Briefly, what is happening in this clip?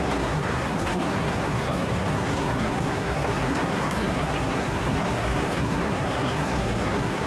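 Steady rain falling.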